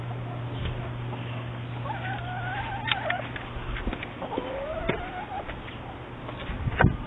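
A hen giving two long, wavering calls, the second rising toward its end, with a sharp knock during the first call and a louder knock near the end.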